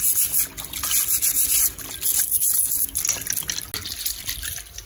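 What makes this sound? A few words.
scrubbing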